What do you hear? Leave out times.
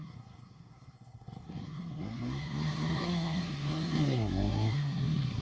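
Bajaj Pulsar NS200's single-cylinder engine revving up and dropping back several times.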